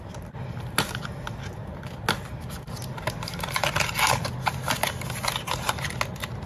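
Cosmetics packaging being opened and handled by hand: two clicks about a second and two seconds in, then a run of small clicks and crinkles.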